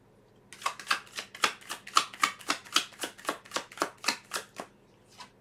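A tarot deck shuffled in the hands: a quick, even run of card slaps, about five a second, starting about half a second in and stopping about a second before the end.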